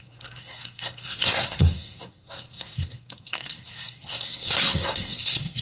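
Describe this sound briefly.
Dog scuffling with a fabric toy ball on a wooden floor: irregular rustles and scrapes in several bouts.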